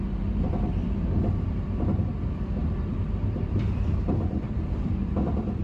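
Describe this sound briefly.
Interior of a moving Scania K230UB city bus: its rear-mounted nine-litre five-cylinder diesel engine running under way, with road and tyre rumble.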